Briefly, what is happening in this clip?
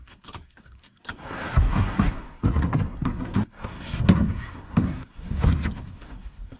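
Handling noise from work at a tracked UTV's rear wheel and track.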